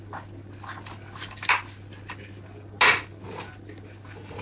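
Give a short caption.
A rolling pin knocking and clattering against a kitchen countertop: a handful of sharp, irregular knocks.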